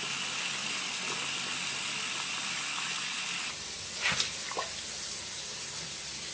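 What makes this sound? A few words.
faucet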